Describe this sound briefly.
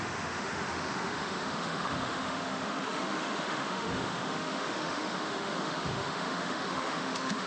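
Steady rush of fast-flowing river water over riffles.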